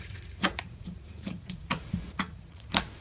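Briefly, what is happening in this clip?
Floam slime packed with foam beads being squeezed, stretched and poked by hand, giving faint, irregular crunchy crackles and pops.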